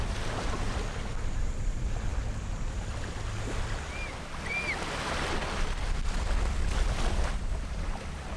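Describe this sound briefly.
Steady low drone of a formation of propeller planes flying over, mixed with wind noise on the microphone.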